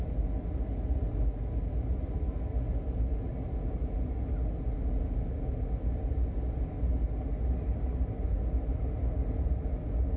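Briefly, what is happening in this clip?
Steady low rumble of cabin noise aboard an Airbus A321neo airliner, from its jet engines and the airflow, with a faint steady high hiss over it.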